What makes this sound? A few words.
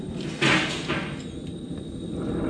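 knock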